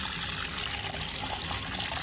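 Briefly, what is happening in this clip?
Milk poured in a stream into a metal karahi, splashing steadily.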